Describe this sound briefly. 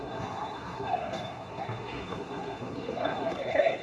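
Players and spectators calling out and chattering during a basketball game, with a few sharp knocks of the ball on the court.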